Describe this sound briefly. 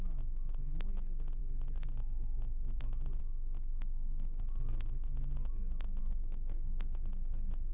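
Car interior heard through a dashcam while driving in traffic: a loud, steady low rumble of engine and road noise, with frequent small clicks.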